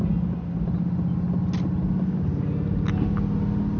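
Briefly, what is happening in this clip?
2019 Aston Martin Vantage's twin-turbo V8, heard from the cabin, pulling away and accelerating.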